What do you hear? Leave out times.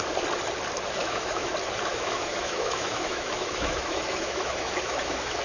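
Shallow stream flowing and rippling over rocks, a steady even rush of water.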